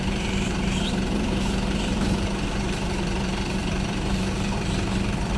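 Isuzu 600P aerial platform truck's diesel engine idling, a steady low rumble with an even hum.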